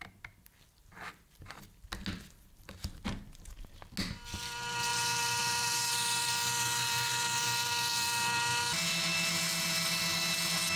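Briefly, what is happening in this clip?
Clicks and knocks as a screw is fitted into a cordless drill's chuck, ending in a sharp click.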